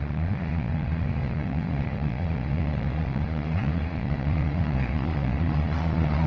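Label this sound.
freight train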